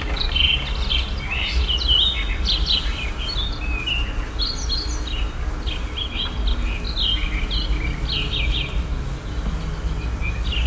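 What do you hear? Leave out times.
Birds chirping and singing in many short, quick high calls, over a steady low rumble.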